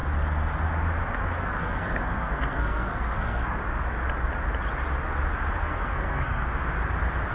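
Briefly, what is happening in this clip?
Steady outdoor background noise with a fluctuating low rumble, with no clear motor whine standing out.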